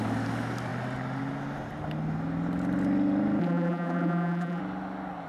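Camouflaged BMW X7 prototype SUV accelerating away, its engine note rising, then stepping down in pitch twice, about four seconds in and again near the end. The sound peaks partway through and fades as the car pulls away.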